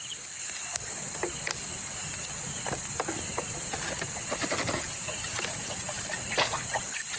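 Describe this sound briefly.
Forest creek ambience: a steady high insect drone over the running creek, with scattered light clicks and knocks of camp gear being handled.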